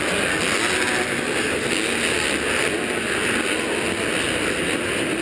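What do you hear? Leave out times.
Many supercross dirt-bike engines running together in a loud, steady din, echoing through a covered stadium.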